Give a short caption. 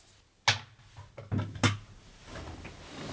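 A small wooden box being handled.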